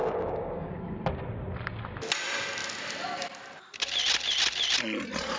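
Loud shouting voice, a drawn-out yell that fades away toward the end.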